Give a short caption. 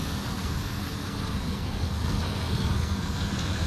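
Massey Ferguson 385 tractor's four-cylinder diesel running steadily under load, driving a threshing machine through its PTO shaft.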